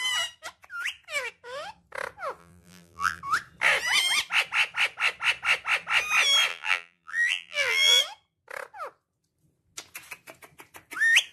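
Indian ringneck parakeet calling. Short whistled chirps sweep up and down, then a fast run of repeated chattering notes lasts about three seconds, followed by more scattered chirps near the end.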